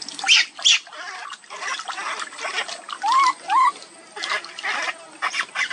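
Newborn macaque crying with two short rising squeals a little past three seconds in, while water is splashed and poured over it as it is held and washed in shallow water; the loudest moments are two sharp splashes about half a second and a second in.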